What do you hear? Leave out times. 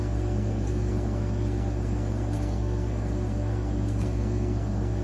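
Steady low electrical hum and hiss of room tone, with a few very faint ticks.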